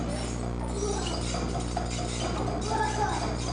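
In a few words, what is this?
crowd chatter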